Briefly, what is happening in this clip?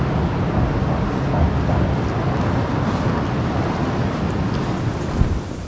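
Outdoor street ambience: a steady rush of wind on the microphone with traffic noise.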